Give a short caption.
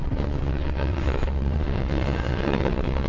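Double-stack intermodal train's container well cars rolling past: a steady rumble and rattle of steel wheels on the rails, with clicks over the rail joints and occasional faint, high wheel squeals.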